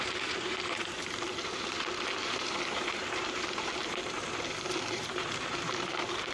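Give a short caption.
Mountain bike tyres crunching over a gravel trail.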